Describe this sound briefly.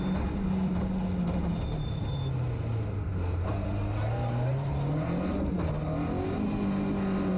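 Rally car engine heard from inside the cockpit at stage pace, revs rising and falling through gear changes and corners.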